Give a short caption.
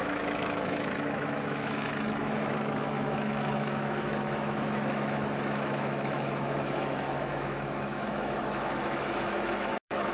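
Agusta A109 police helicopter flying overhead.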